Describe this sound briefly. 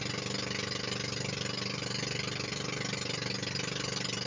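Motorized bangka outrigger boat's engine running steadily while cruising, with a constant hiss of water and wind over it.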